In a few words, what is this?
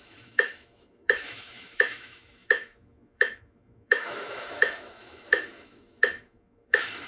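metronome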